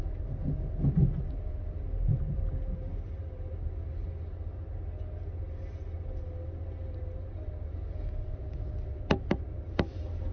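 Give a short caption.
Amtrak Superliner passenger train running along the track, a steady low rumble.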